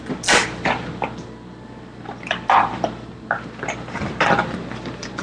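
A string of light clicks and rustles from objects being handled, the loudest about half a second in and about two and a half seconds in.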